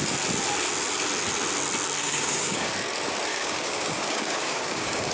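Steady wind and rolling noise of a bicycle riding along a paved path, picked up by a handlebar-mounted camera, with a faint high steady tone during the first half.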